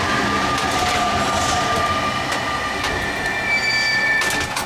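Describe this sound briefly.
Rubber-tyred Paris Métro Line 1 train running as it pulls out of a station into the tunnel, heard from inside the driver's cab.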